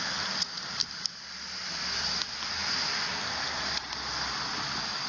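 Steady outdoor background noise with a low hum and a thin high hiss, broken by a handful of short sharp clicks between about a half and three and a half seconds in.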